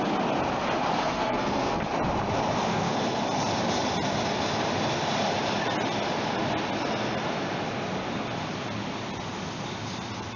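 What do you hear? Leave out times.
Berlin U-Bahn train pulling into an underground station: the rumble of wheels on rail builds to a peak.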